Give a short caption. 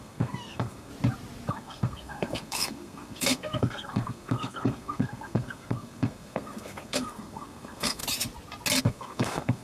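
Hands separating and sliding squares of soft semolina dough across a wooden countertop: irregular soft taps and scrapes.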